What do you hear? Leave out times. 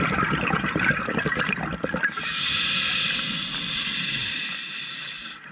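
Scuba diver breathing through a regulator underwater.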